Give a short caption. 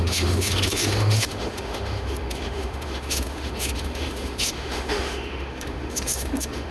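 Cardboard packaging tube being torn and peeled off a homemade wax candle.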